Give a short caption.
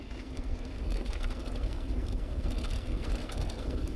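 Mountain bike being ridden on a dirt singletrack trail: frequent sharp knocks and rattles from the bike over the rough ground, over a heavy low rumble and a steady low hum.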